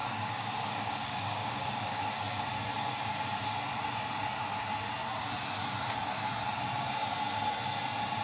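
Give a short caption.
Hair dryer running steadily without a break, blow-drying a dog's coat.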